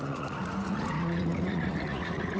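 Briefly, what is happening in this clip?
Suzuki Swift rally car's engine being revved hard and dropping off again and again through a tight course, with tyres squealing at times.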